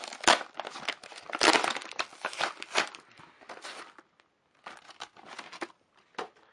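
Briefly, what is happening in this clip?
Minions Mineez six-pack being torn open by hand: the packaging crinkles, crackles and tears, with a few sharp clicks.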